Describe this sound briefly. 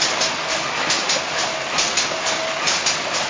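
Several vertical form-fill-seal snack pouch packing machines running together: a fast, rhythmic clatter of clicks and clacks.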